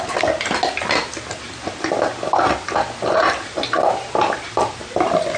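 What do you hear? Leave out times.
Young boxer dog gnawing a hard chew.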